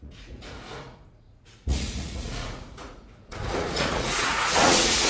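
Wooden shuttering planks and bamboo props being knocked loose from under a concrete slab and falling. There is a sudden heavy thud about one and a half seconds in, then a longer, louder crash of falling timber near the end.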